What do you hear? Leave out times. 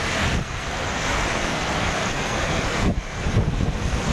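Floodwater rushing out through a dam's open spillway gates in a loud, steady torrent, with wind buffeting the microphone.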